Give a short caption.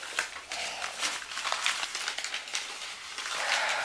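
A man's heavy, breathy sighs, about four of them, the last one longest and loudest. Between them paper banknotes crinkle and rustle in his hands.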